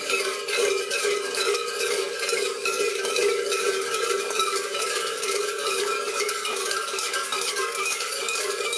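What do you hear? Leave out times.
Cowbells worn on the belts of carnival masked figures, clanking continuously with each step as the wearers walk.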